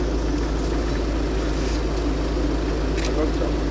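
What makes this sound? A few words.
rumble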